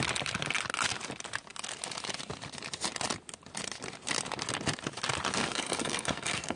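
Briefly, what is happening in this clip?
Clear plastic bag crinkling irregularly as it is torn open and handled, with its paper instruction sheet pulled out.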